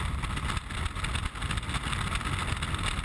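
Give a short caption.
Freefall wind rushing over a skydiver's body-mounted camera: a loud, steady, rumbling roar.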